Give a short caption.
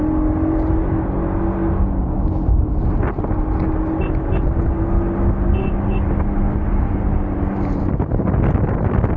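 Wind rushing over the microphone and road noise from a moving motorcycle.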